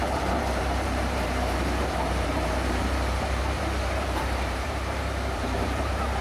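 Diesel engine of a road-rail track maintenance vehicle running steadily as it drives away along the rails on its rubber tyres.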